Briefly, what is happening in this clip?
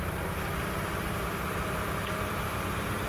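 Heavy diesel engine of earthmoving machinery running hard.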